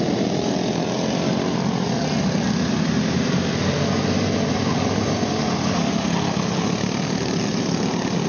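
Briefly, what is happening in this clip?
Pack of racing go-karts with small single-cylinder Briggs & Stratton Raptor engines, many engine notes overlapping and rising and falling in pitch as the karts power through the corner and away down the track.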